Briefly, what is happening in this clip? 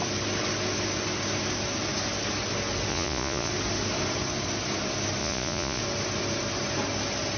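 Industrial shredder running empty with nothing in its hopper: a steady electric-motor hum with a low drone and several steady tones over an even hiss.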